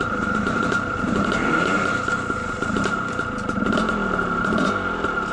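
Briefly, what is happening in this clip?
Two-stroke dirt bike engines running, with a steady idle and repeated revs that rise and fall, plus a rattling clatter. The closest engine is a Kawasaki KDX220 ticking over while stopped on a rocky trail.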